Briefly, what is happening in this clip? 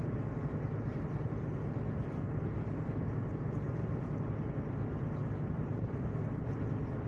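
Ship's engine and machinery running with a steady low drone.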